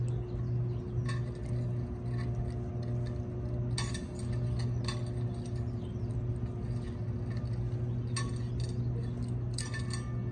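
Amazon parrot eating from a coconut-shell bowl, its beak giving scattered sharp clicks and taps against the shell, the loudest about four seconds in and a quick cluster near the end, over a steady low hum.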